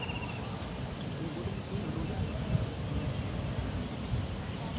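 Steady high-pitched insect drone from crickets or cicadas, with a faint low rumble underneath.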